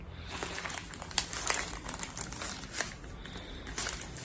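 Parcel packaging crinkling and being torn open by hand, in scattered small crackles.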